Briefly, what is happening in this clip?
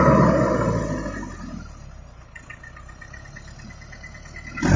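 Mahindra 605 DI tractor's diesel engine working hard as it hauls a trailer through loose soil, its note shifting several times.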